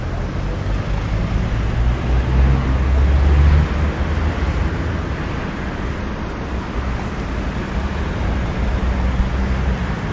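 Road traffic going by on a city street: a steady rumble of passing cars that swells about two and a half seconds in and then settles back to a constant hum.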